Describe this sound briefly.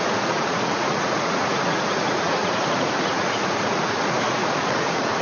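Water of a gorge stream with waterfalls rushing steadily, an even, unbroken noise that does not change.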